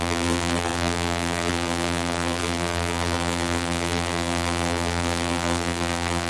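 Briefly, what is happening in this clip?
Steady rushing noise with a low hum underneath, unchanging throughout.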